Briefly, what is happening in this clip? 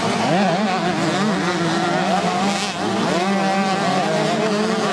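Several 125cc two-stroke motocross bikes revving hard through a turn, their engine notes rising and falling over one another as they pass, over a steady low drone.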